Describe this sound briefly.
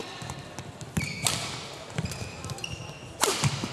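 Badminton rally.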